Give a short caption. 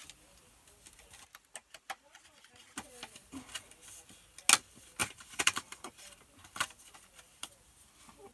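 Paper and stickers being handled: stickers peeled from their sheet and pressed onto a paper wreath, making irregular crinkles, rustles and light taps.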